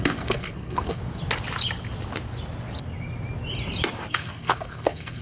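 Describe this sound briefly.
Cold Steel Hold Out XL folding knife slashing through a water-filled plastic bottle on a wooden stump, with several sharp cracks and a spray of water. A steady, pulsing insect chirr and bird chirps run underneath.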